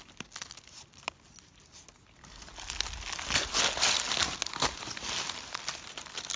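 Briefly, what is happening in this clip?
Dry fallen leaves crackling and rustling in uneven bursts as hands and a knife dig mushrooms out of the leaf litter on the forest floor.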